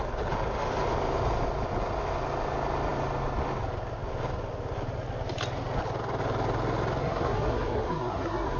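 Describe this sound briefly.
A road vehicle on the move: steady engine and road noise with a continuous low rumble.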